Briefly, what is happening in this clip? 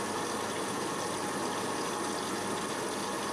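Hoover Optima OPH714D washing machine filling with water through its inlet valve.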